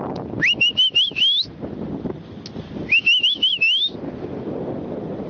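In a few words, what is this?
whistling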